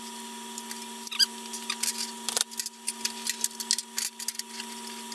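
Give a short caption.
Cordless drill running in short bursts against the sheet-aluminium tank.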